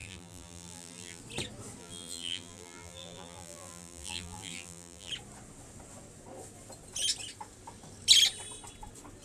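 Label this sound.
chicken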